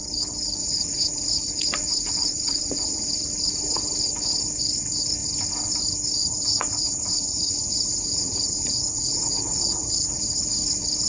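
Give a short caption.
Steady outdoor insect chorus, a continuous high pulsing trill of crickets.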